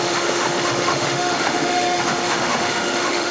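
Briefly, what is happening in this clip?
Forge running.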